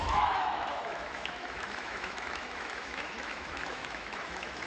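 Spectators in a gymnasium clapping to acknowledge a strike in a kendo bout. Over the first second a fencer's wavering kiai shout falls away.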